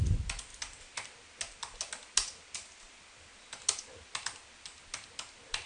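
Computer keyboard typing: irregular keystrokes as a short phrase is typed, with a low thump right at the start.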